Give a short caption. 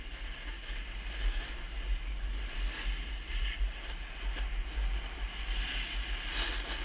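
Wind buffeting a GoPro's microphone with a low rumble, over the hiss and scrape of skis or a board sliding on packed snow down a groomed slope.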